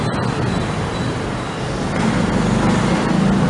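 Steady low rumble of road traffic in the background, getting a little louder in the second half.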